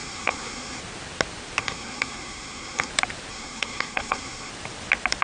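Scattered raindrops ticking on the camera, irregular sharp taps a few a second with a couple of quick clusters.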